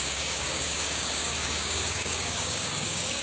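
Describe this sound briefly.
Muddy floodwater rushing and churning steadily.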